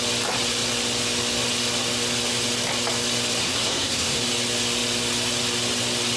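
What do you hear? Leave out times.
Melted butter sizzling steadily in a frying pan, with a low electrical hum underneath and a few faint clicks and crinkles as a plastic bacon package is opened.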